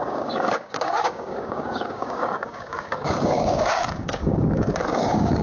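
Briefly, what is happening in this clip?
Skateboard wheels rolling and carving on the concrete walls of a bowl, a continuous gritty rolling noise broken now and then by sharp clacks of the board and trucks hitting the coping.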